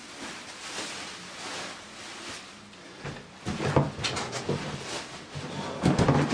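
Cardboard and foam wrap rustling and scraping as a boxed car wheel is lifted out of its box, with a few knocks, the sharpest about four seconds in.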